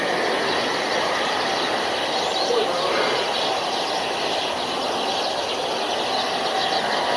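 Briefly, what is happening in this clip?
Steady outdoor background noise over a city, with a few faint short bird chirps.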